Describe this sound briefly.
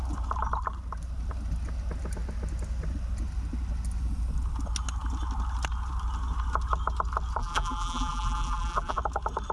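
Underwater sound from a submerged action camera: a steady low rumble of moving water.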